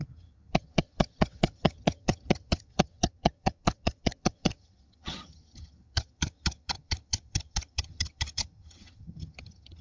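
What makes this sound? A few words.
metal canister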